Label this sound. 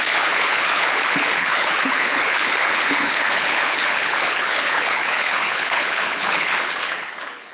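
applause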